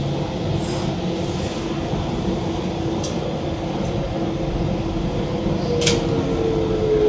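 Docklands Light Railway train running slowly into its terminus platform, heard from inside: a steady rumble and hum, with a motor whine that falls in pitch over the last two seconds as the train slows. Two sharp clicks come through the middle of it.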